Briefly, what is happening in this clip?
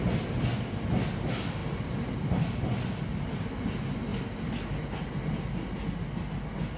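Freightliner open box wagons of a freight train rolling past, a continuous rumble with rapid clacks from the wheels over the rail joints.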